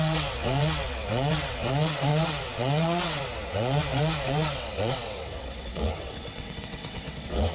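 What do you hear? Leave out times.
Stihl two-stroke chainsaw in a homemade Alaskan chainsaw mill.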